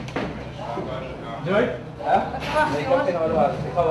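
Indistinct talking in low voices, with a sharp click just after the start.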